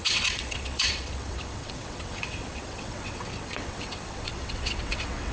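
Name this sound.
circuit board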